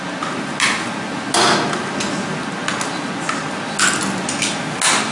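A handful of sharp knocks and clicks at irregular intervals, four of them louder than the rest, the loudest about a second in, each trailing off briefly.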